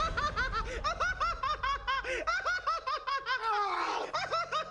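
Two actors breaking character into uncontrollable laughter: a fast run of high-pitched giggling pulses, about four a second.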